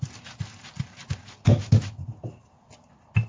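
Hands patting and smoothing bulgur kubba dough through a plastic sheet on a tabletop: soft rustling and light taps, with two loud knocks about one and a half seconds in and another near the end.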